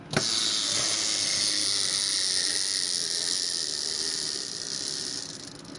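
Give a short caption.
Clockwork spring motor of a small wind-up toy lunar rover whirring as it drives across a fridge door.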